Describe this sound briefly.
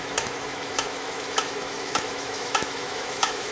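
Puri deep-frying in hot oil, sizzling steadily.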